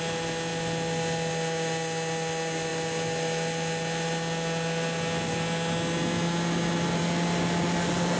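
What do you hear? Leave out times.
Model airplane's engine and propeller running steadily at high speed, heard loud and close from a camera on board.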